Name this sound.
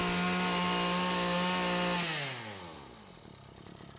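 brush cutter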